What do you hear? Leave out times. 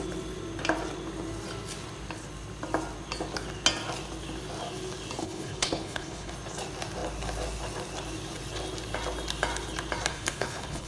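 Wooden spatula stirring a thick, cooking cornflour paste in a stainless steel saucepan, with faint, irregular scrapes and light knocks against the pan.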